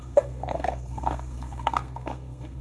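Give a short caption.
Slate pieces being bitten and chewed.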